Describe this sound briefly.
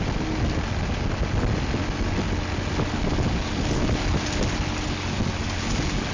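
Hitachi mini excavator's diesel engine running steadily at working speed while the bucket digs mud out of a drain, with wind noise on the microphone.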